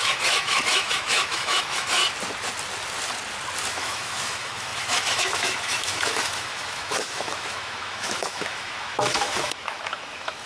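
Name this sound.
hand saw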